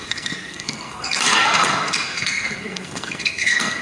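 Badminton rally: sharp clicks of rackets striking the shuttlecock, mixed with the squeak of players' shoes on the court mat, with a louder burst of squeaks and noise about one and a half seconds in.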